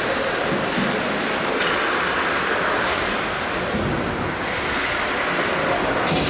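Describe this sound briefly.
Ice hockey rink during play: a steady scraping and rumble of skates on the ice, with a few sharp clicks of sticks and puck.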